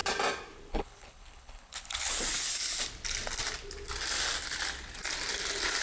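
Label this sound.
handling noise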